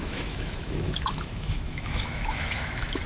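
Shallow pond water sloshing as a small object is dipped and swished by hand at the bank, with a brighter splash near the end, over a steady low rumble.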